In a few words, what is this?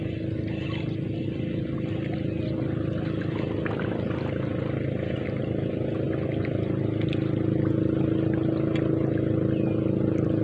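boat engine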